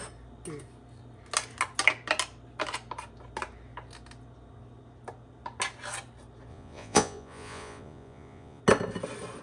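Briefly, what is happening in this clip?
Metal spoon scraping and tapping thick hummus out of a plastic mini food-processor jar into a ceramic bowl: irregular clinks and scrapes of spoon on plastic and china.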